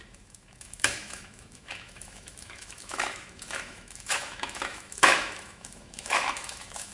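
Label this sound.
plastic wrapper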